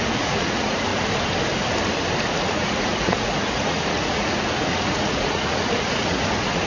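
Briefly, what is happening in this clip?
Stream water rushing steadily through the gaps of a concrete stepping-stone crossing.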